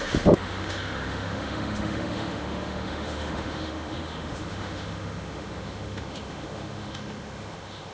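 A single sharp knock about half a second in, then a steady low hum with small birds chirping faintly over it.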